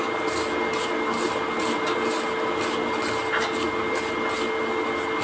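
Fingers rubbing and mixing dry ground spice powder in a stainless steel plate: a soft, repeated scratchy rubbing, over a steady hum.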